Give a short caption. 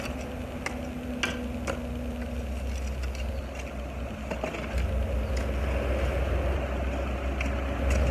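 Light knocks and scrapes of a hoe chopping into garden soil over a low steady rumble.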